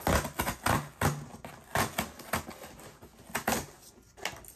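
Irregular sharp clicks and taps, about a dozen spread unevenly, from a shipping package being handled and opened.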